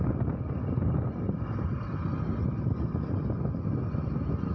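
Steady wind rush buffeting the microphone while riding a motorcycle at speed, with the low rumble of the bike and road beneath.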